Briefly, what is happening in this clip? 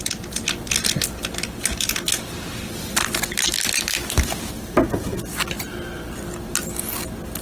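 Baseball cards and a plastic card-pack wrapper being handled.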